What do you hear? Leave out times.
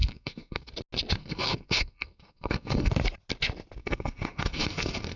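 Close handling noise from an earphone-cable microphone being fiddled with by hand: irregular scratching and rubbing broken up by many small clicks, with a couple of short pauses.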